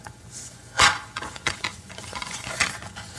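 A plastic DVD case being opened: one sharp, loud snap about half a second in, then softer taps and rattles as the case is handled.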